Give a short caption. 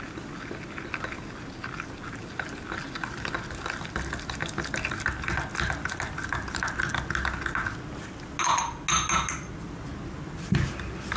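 A small metal spoon stirring and scraping a thick paste of melted coconut oil, baking soda and cornstarch in a small glass jar.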